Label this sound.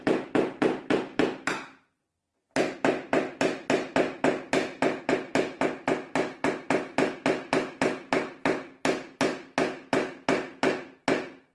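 tap-down hammer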